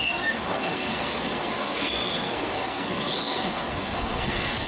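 Steady high-pitched insect drone, with a few short bird chirps scattered through it, one sweeping down in pitch near the end.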